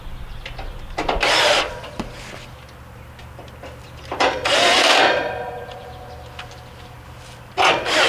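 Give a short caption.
Cordless drill/driver running screws into the sheet-metal panels of a Trane central air conditioner's outdoor condenser in several short bursts, one ending in a brief motor whine. Between them, metal panels clank and click as they are fitted back on.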